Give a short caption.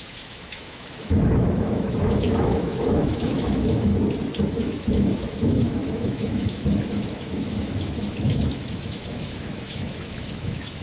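Heavy rain pouring steadily, with thunder.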